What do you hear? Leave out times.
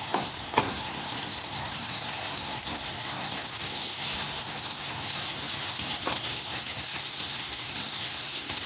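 Raw beef burger patties sizzling in hot oil in a frying pan: a steady frying hiss with a few faint clicks.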